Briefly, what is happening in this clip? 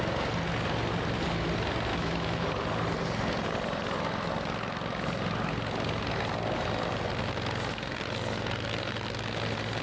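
Bell 412 helicopter flying in low on its landing approach: the steady beat of its four-bladed main rotor over the whine of its twin turboshaft engines.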